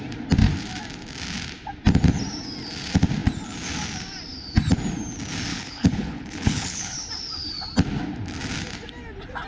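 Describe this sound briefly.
A consumer fireworks cake firing a long, rapid string of launches and aerial bangs. Many shots whistle with a falling pitch as they go up.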